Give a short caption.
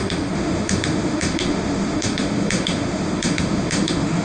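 Small tactile push-button switches on a breadboard clicked repeatedly, sharp clicks mostly in quick pairs, about a dozen times at an uneven pace. Each press clocks a 0 into a 74HC595 shift register.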